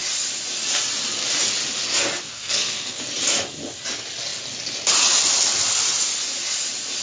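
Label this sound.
gas jet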